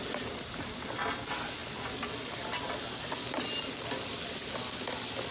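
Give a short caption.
Chicken and vegetables sizzling on a flat-top griddle, a steady frying hiss. Sharp clicks and taps come from a knife scraping sliced vegetables off a plastic plate onto the hot surface.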